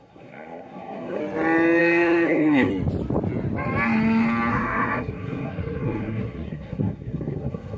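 Cows mooing. A long, loud moo begins about a second in and drops in pitch as it ends, and a second, shorter moo comes around four seconds in.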